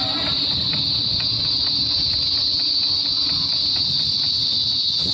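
A steady, high-pitched insect chorus that never breaks, over a low rumble of wind on the microphone from riding a bicycle.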